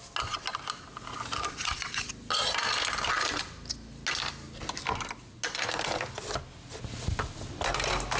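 Small die-cast metal toy cars clattering and scraping against each other and the plastic playset: sharp clicks and clinks, with stretches of dense rattling a little over two seconds in and again near the end.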